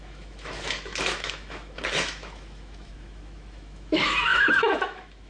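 Plastic snack bag rustling as it is handled at the opening, in a few short bursts, then a brief vocal sound a little over three and a half seconds in.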